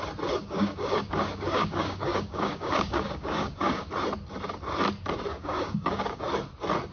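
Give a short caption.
Bahco 30-inch bow saw with a dry-wood blade cutting through a resin-rich fatwood pine log, in rapid, even back-and-forth strokes.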